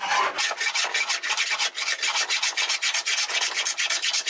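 Hand plane shaving a thin sapele board held in a vise, in rapid, even rasping strokes, several a second.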